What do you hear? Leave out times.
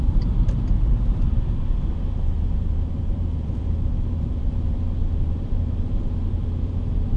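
Steady low rumble of a car's engine and tyres on a wet road, heard from inside the cabin.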